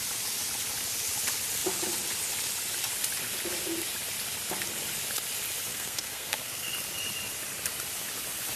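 Mustard-marinated hilsa fish pieces frying in hot mustard oil: a steady sizzling hiss with scattered crackles and pops.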